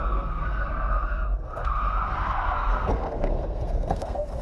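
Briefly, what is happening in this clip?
A car's engine runs hard as the car drives off-road over dirt.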